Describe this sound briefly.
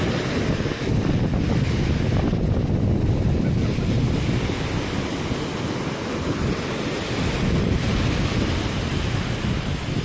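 Ocean surf breaking and washing up on a sandy beach, with wind buffeting the microphone.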